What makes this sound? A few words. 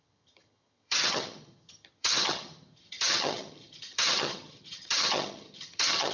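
airsoft rifle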